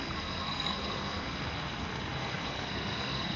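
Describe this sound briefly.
Yellow NS 'snout' electric multiple unit running past close by.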